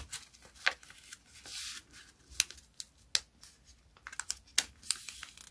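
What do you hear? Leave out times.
A square of origami paper being folded by hand: soft crisp rustles and sharp paper ticks as the pocket is opened and pressed flat into a squash fold and the creases are smoothed down.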